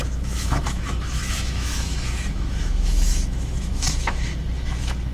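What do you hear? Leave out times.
Paper rustling as a picture book's page is turned and the book is handled, with a few short paper clicks.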